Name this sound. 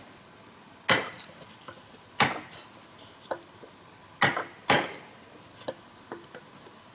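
hand tool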